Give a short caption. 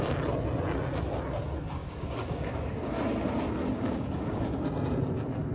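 Fighter jet flying past overhead.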